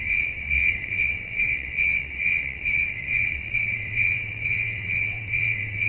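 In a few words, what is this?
cricket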